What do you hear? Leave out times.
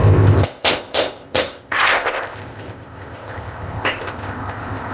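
Willow rods rubbing and rustling as they are woven into a basket, over a steady low hum.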